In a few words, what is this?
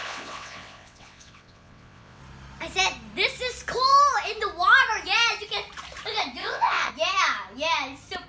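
water splash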